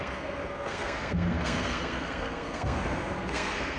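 Two dull, low thumps about a second and a half apart over steady background noise.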